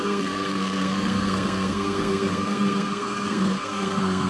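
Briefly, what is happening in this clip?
A motor running steadily throughout, a hum with a higher whine above it, its pitch wavering a little now and then.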